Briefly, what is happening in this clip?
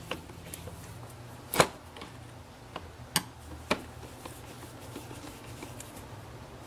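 Scattered clicks and taps of a flathead screwdriver and gloved hands tightening a worm-gear hose clamp on the plastic intake pipe.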